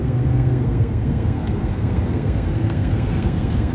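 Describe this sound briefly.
Steady low rumble of car traffic and running engines.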